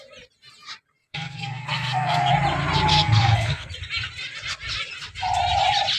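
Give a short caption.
Many small caged aviary birds chirping and twittering densely, with occasional short, lower single calls. The sound breaks off abruptly a few times.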